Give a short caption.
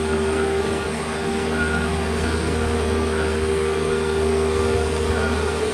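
Heavy machinery running steadily while unloading a boat, a constant hum with a steady whine over it.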